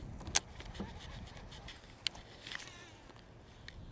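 Wind rumbling on the microphone, with a few sharp clicks from handling a fishing rod and baitcasting reel. Two of the clicks are louder, about half a second in and a little after two seconds.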